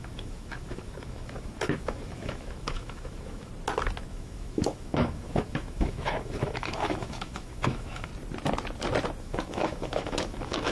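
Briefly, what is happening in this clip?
Hands handling a football helmet, visor hardware and packaging.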